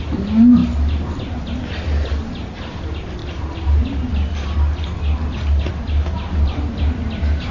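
A bird chirping over and over, about three or four short chirps a second, in the background. Underneath is a low, uneven rumble, and there is one short, loud low sound about half a second in.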